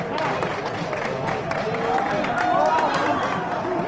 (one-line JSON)
{"title": "berlin, ohlauer straße: fanmeile - the city, the country & me: germany - spain 0:1 - spain wins european championship after 44-year wait", "description": "the city, the country & me: june 29, 2008", "latitude": "52.50", "longitude": "13.43", "altitude": "38", "timezone": "GMT+1"}